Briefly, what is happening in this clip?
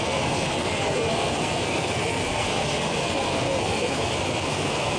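Small woodland brook cascading over rocky steps: a steady rush and splash of falling water.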